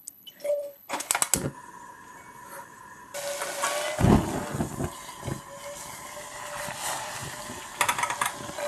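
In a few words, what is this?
sizzling pan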